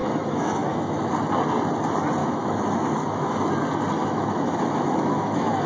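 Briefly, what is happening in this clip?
A field of NASCAR stock cars' V8 engines running together just after being started, a loud, steady rumble.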